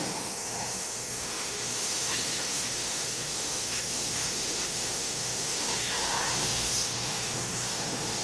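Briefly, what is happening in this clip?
Pressure washer running steadily, its jet of water hissing against a boat hull over the machine's constant drone.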